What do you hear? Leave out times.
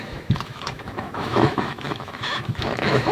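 Hands pushing a strip of old rubber inner tube in between a bicycle tire and its rim: irregular rubbing and scraping of rubber, with small knocks against the rim.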